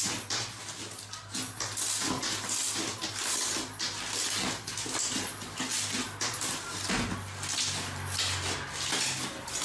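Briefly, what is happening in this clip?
Hands squeezing and kneading a large mass of green slime: dense, crackly squelching with frequent sharp clicks over a steady low hum.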